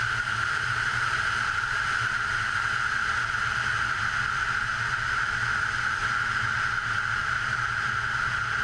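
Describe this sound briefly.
Steady rushing noise of travel at speed over snow on an action camera. It holds one unchanging pitch, with a low rumble under it, throughout.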